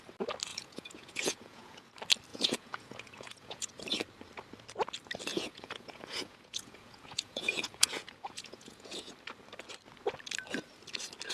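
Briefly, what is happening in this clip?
A person eating boiled eggs from a spoon: biting, chewing and wet mouth smacks, with many sharp, irregular clicks.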